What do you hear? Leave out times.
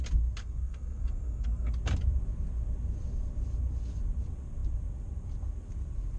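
Minivan's engine and road noise heard inside the cabin while it drives through a parking lot: a steady low rumble.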